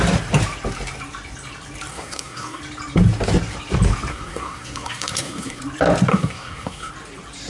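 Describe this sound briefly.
Potting soil, roots and a cut-down plastic jug being handled over a foil tray.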